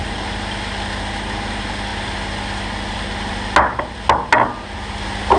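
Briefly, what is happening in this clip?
Sharp knocks and clatter of kitchen utensils, a spatula tapping against a plate and frying pan as diced mango is scraped into the pan.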